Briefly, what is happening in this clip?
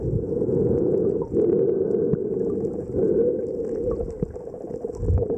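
Muffled rushing and gurgling of water around an underwater camera moving through the sea, with scattered clicks and knocks.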